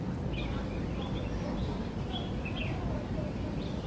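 Short, high-pitched animal chirps, about half a dozen scattered over a few seconds, over a steady low background rumble.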